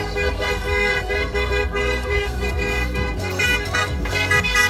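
Several car horns honking at once in long, overlapping blasts.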